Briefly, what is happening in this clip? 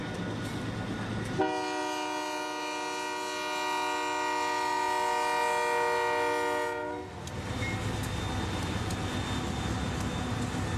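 Diesel locomotive's multi-note air horn sounding four blasts, long, long, short, long: the standard warning for a grade crossing.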